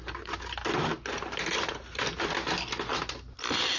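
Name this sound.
power drill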